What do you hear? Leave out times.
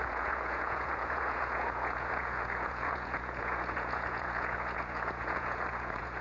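Large audience clapping steadily without a break, over a faint low hum.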